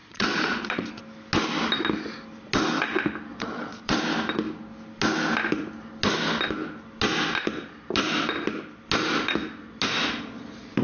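Hammer blows on a drift driving the large 206 ball bearing out of the plastic rear tub half of an LG washing machine, about one strike a second, each with a short ring after it. The bearing is a worn-out one being knocked out for replacement.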